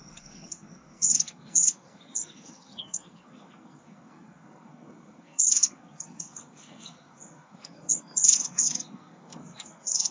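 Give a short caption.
Long-tailed tits calling: short, very high, thin chirps and brief trills at irregular intervals.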